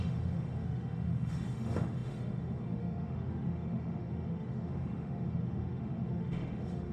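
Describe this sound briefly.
Hydraulic elevator car in travel, with a steady low hum.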